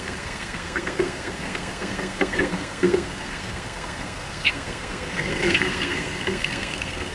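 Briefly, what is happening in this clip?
House sparrows giving short chirps now and then.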